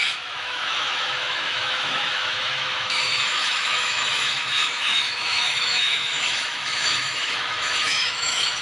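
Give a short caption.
Angle grinder running with its disc pressed against a metal frame: a steady motor whine under a continuous harsh scraping hiss.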